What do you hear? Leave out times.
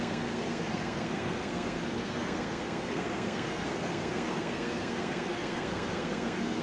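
Metro train standing at the platform, a steady running noise of its machinery.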